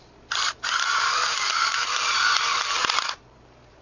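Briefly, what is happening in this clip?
Mayonnaise and a thin liquid being poured into a plastic tub, with small drips, clicks and scrapes against the tub.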